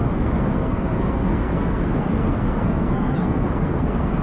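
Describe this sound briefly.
Steady low rushing outdoor noise.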